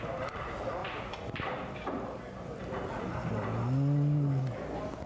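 A man's low, drawn-out hum, held for about a second and a half with its pitch rising and falling, comes in past the middle over a faint murmur of voices in the room.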